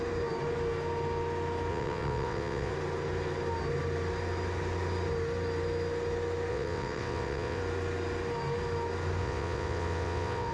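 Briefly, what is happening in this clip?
Steady motor drone from drain-cleaning machinery while a flexible cable is worked down a sewer pipe toward the septic tank.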